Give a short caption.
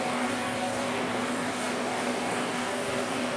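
Interior drone of a Scania K230UB city bus and its 9-litre five-cylinder diesel running steadily at cruising speed, with tyre and road noise. A few steady tones hold nearly level throughout.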